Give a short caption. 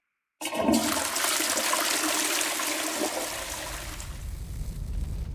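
After a moment of silence, a loud rushing hiss starts suddenly.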